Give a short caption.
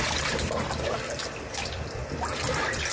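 Shallow water splashing, sloshing and trickling in an irregular run in a plastic kiddie pool as a dog steps and paws about in it.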